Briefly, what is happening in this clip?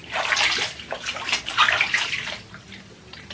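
Bath water splashing and trickling in irregular splashes as a baby's head is washed and rinsed by hand.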